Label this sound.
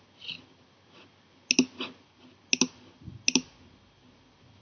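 computer mouse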